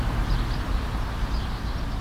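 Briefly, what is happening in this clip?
Outdoor nature ambience: scattered small bird chirps over a low rumble, fading out steadily.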